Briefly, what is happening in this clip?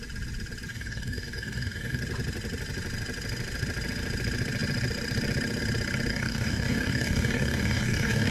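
Weeden Model 106 toy DC electric motor, built 1912–1918, starting up and running with a whirring hum and steady whine. It drives an accessory through a spring drive belt and grows steadily louder. The owner finds it not quite as smooth under this belt load.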